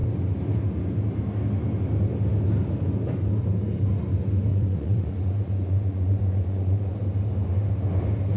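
İzmir Metro train running, heard from inside the passenger car as a steady low rumble.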